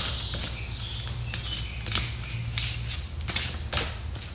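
A deck of angel oracle cards shuffled by hand: a string of soft, irregularly spaced swishes and snaps as the cards slide against each other.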